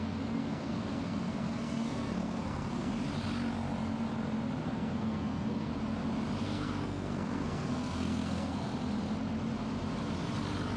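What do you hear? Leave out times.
Racing kart engine running at steady high revs on a dirt oval, the drone holding with small rises and dips.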